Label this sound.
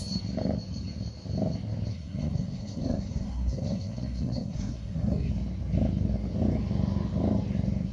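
cat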